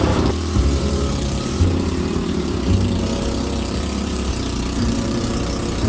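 Tricycle house rolling on the road, a steady low rumble inside its cabin with heavy rain hissing on the body and windows.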